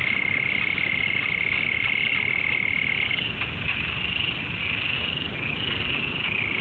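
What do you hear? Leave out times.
A dense chorus of frogs calling from a pond, continuous and overlapping.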